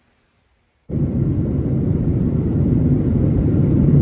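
About a second of silence, then the steady rumble of a passenger jet's cabin in flight, engine and airflow noise heard from inside the plane.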